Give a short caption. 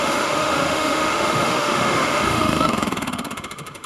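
Honda portable generator engine running steadily.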